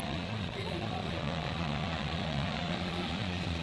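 A convoy of SUVs and cars driving past close by, a steady mix of engine and tyre noise on the road.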